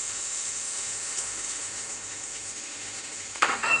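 Crumbled white cheese frying in hot oil in a pan, a steady sizzle. Near the end there is a brief, louder burst of sizzling and crackling as eggs go into the hot oil.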